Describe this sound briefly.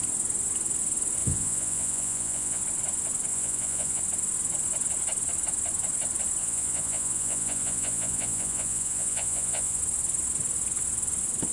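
Crickets chirring in a steady, high-pitched drone, with a fainter rapid trill from other insects coming and going.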